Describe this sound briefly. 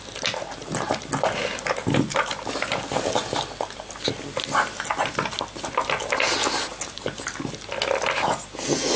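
A dog eating dry kibble from a plastic slow-feeder bowl.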